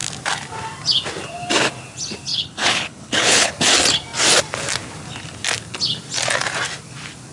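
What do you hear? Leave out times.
Gritty crunching and rustling of dry crumbled clay grit being squeezed and let fall by hand, in irregular short crackles. Birds chirp faintly in the background.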